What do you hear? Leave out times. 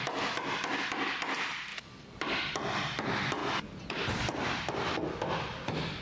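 Woodworking on yellow cedar.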